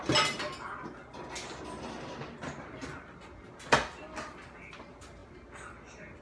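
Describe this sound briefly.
Kitchen handling sounds: bowls and utensils clinking and clattering on a counter, with cupboard doors knocking, as scattered sharp clacks throughout. A steady low hum runs underneath.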